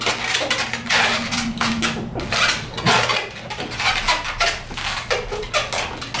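Latex modelling balloon squeaking and creaking as it is twisted by hand, a steady run of irregular rubbery squeaks.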